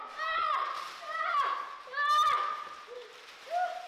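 Children yelling and shrieking without words: a string of short, high-pitched cries, with a shorter, lower call near the end.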